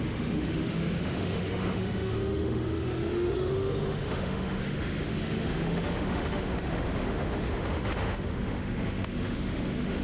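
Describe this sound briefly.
Motorcycles riding at speed in a group, engines running under a heavy rumble of wind on the microphone.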